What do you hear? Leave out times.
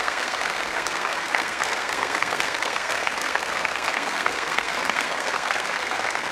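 A large theatre audience applauding.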